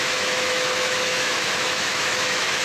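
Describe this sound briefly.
A milling machine's MFPN66 cutter taking a full 3.5 mm deep cut through metal.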